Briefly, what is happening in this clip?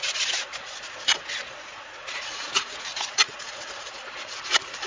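A part being rubbed down by hand.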